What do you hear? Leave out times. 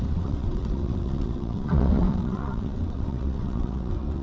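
Steady engine and road noise heard from inside a car driving on a wet highway in heavy rain.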